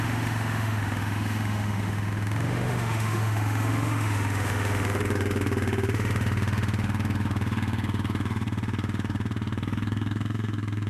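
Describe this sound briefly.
ATV engine running as the quad churns through muddy, water-filled ruts.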